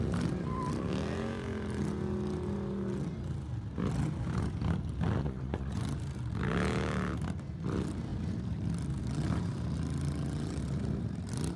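Several large touring motorcycles running at low speed, a steady low engine rumble with revs that rise and fall.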